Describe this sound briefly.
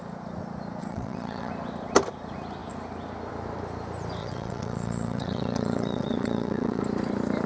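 Eurocopter EC135 P2 police helicopter flying overhead, its rotor and engine sound fading away.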